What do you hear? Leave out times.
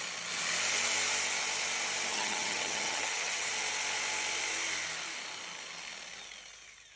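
Electric jigsaw cutting a wooden board, running loud and steady in three long runs that start abruptly and fade down before each break.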